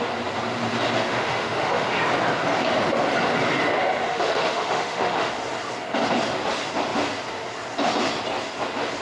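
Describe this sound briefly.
Tobu 8000 series electric train heard from inside the rear cab of its trailer control car: a steady running rumble with wheels clicking and knocking over rail joints in irregular clusters.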